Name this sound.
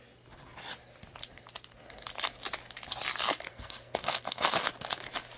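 foil wrapper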